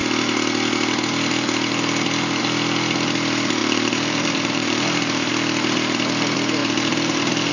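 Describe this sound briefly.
Zenoah ZG62 single-cylinder two-stroke petrol engine of a giant-scale RC Corsair running steadily at low speed on the ground, propeller turning.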